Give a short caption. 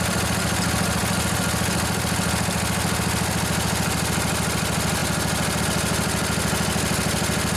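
Briggs & Stratton Intek OHV twin-cylinder riding-mower engine running steadily at idle.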